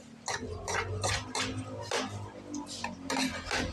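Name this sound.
cutlery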